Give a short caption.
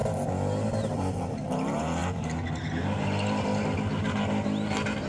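Spinning car's engine held at high revs, the pitch stepping up and down as the driver works the throttle while the car turns circles, with tyres squealing at times.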